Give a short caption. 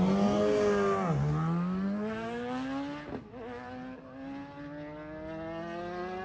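Motorcycle engine accelerating hard through the gears on a quarter-mile sprint.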